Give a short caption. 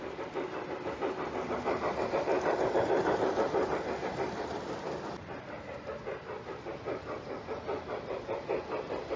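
Model trains running on the layout track: a steady, rhythmic clatter of running gear.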